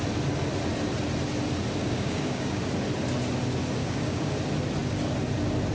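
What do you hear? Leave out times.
Peanut oil press machine running steadily while pressing peanuts, a loud, even mechanical din with a low steady hum.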